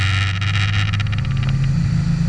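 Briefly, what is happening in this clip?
Tow boat's engine running steadily at speed, with rushing wind and water.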